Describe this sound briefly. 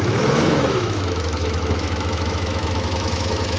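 BAW Fenix light truck's engine running steadily while the tipper body is raised on its hydraulic ram.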